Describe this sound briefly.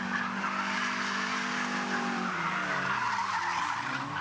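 Cars drifting: engines revving hard, their pitch swooping up and down again and again, over continuous squealing of tyres sliding sideways on asphalt.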